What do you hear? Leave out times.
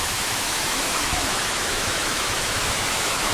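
Waterfall rushing steadily: a dense, even wash of falling water with no letup.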